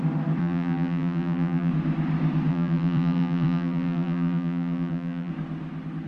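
Motorboat engine running with a steady, rapid throb, fading gradually as the launch moves away.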